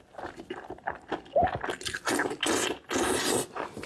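Close-miked wet eating sounds of a person chewing spiced sheep's head meat: irregular smacks, squelches and slurps, busiest about two to three seconds in.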